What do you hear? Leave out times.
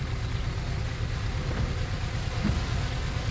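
Heavy-equipment diesel engine running steadily with a deep drone, with two sharp metallic knocks.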